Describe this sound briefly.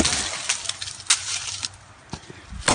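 Wood cracking and snapping as a hatchet-cut tree gives way, with sharp cracks.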